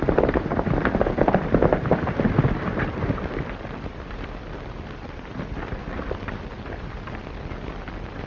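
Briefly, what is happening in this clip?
Hooves of several galloping horses pounding on dirt in a dense, uneven patter.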